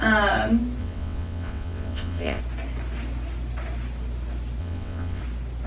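A woman's brief laugh about half a second in, then a quiet small room with a steady low hum and a few faint clicks and rustles.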